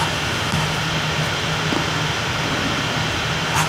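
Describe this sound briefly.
Computer mouse clicking.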